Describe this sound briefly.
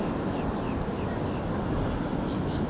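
Steady wind and ocean surf noise on an open fishing pier, with brief high chirps now and then.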